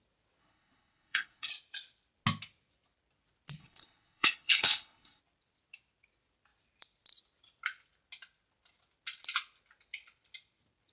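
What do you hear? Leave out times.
Sharp clicks and clacks of a hard-plastic NERF blaster being handled and its attachments snapped on, scattered irregularly with short gaps, some coming in quick pairs.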